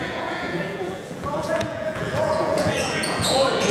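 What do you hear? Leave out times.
Basketball bouncing on a hardwood gym floor, heard as short repeated thuds, under shouts and chatter from players and spectators in a large gym.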